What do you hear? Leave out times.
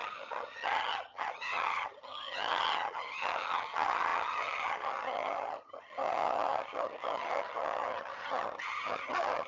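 A troop of apes calling all at once, many loud, high-pitched cries overlapping with hardly a pause.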